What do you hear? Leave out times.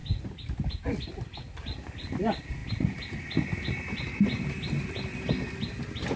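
Bullock carts and a loaded cycle van rolling along a dirt road.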